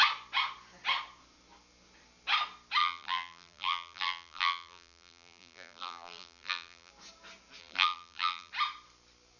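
Puppy yipping: short, high-pitched yaps in quick runs of three to six, with short pauses between the runs.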